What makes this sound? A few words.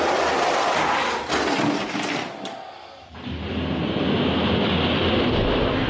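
toy trucks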